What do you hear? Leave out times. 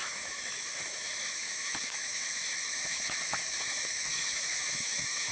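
Steady, high-pitched buzzing chorus of tropical forest insects, holding level throughout, with scattered crunches and snaps of footsteps on dry leaf litter.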